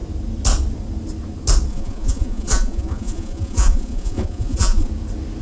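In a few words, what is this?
clock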